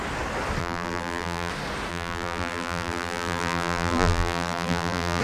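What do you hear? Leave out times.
Surf washing against jetty rocks, with wind buffeting the microphone.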